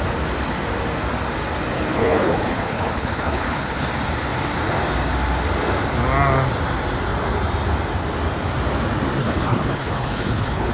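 Steady airport background roar of distant jet aircraft engines and road traffic, with two brief voice-like sounds about two and six and a half seconds in.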